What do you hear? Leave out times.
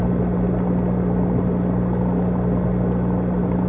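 An aquarium pump humming steadily, with an even hiss of moving water over the hum.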